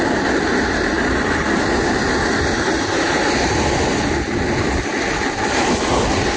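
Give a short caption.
Snowboard sliding and carving over hard, frozen groomed snow: a continuous loud scraping rattle from the board, with wind rushing over the microphone, dipping briefly a few times.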